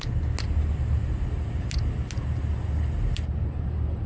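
Handle of a click-type torque wrench being turned to raise its setting toward 92 foot-pounds: six sharp, separate clicks of the adjustment detents, a second or so apart.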